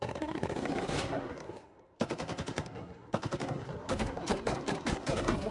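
Automatic gunfire from M4-style carbines. A loud burst rings out and dies away into echo. About two seconds in, rapid fire resumes in near-continuous bursts with short breaks.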